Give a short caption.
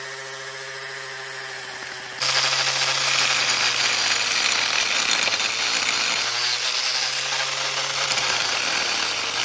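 Angle grinder running against the fiberglass hull around the old shaft log, its motor pitch sagging and recovering as the disc is pressed in and eased off.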